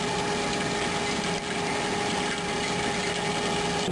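The bicycle generator stand's DC permanent-magnet motor spins by itself, turning the belt and the bike's rear wheel with a steady whine over an even whir. With no blocking diode in the circuit, the 12 V battery is feeding current back into the generator and running it as a motor, which drains the battery.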